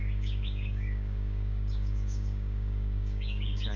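A steady low hum, with birds chirping faintly in the background in short bursts near the start, just after two seconds and near the end.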